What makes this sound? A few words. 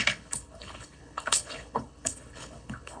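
slime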